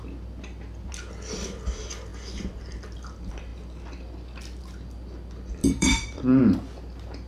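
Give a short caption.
Metal fork clinking and scraping against ceramic plates, in scattered sharp clicks, while a man eats steak.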